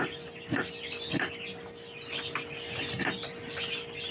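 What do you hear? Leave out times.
Kitchen knife dicing cucumber on a wooden cutting board: irregular sharp knocks of the blade striking the board, coming in quick runs, over a steady hum.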